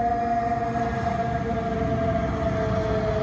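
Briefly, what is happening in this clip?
Fire truck's mechanical siren winding down, one long tone sliding slowly lower in pitch, over the rumble of the fire apparatus and city traffic.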